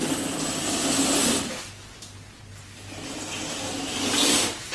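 Floor-length curtains drawn open by hand along their rail, the runners sliding in two long swishes of about a second and a half each, the second starting about three seconds in.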